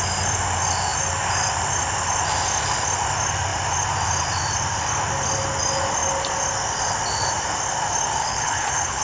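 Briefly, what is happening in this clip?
Evening insect chorus of crickets chirping: a high call in rapid, even pulses runs throughout.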